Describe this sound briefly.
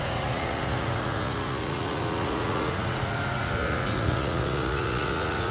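Several petrol brush cutters running at once as they cut grass. Their engine pitches waver up and down continuously.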